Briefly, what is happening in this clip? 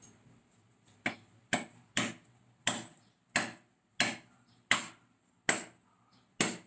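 Bolo knife striking a husked mature coconut held in the hand.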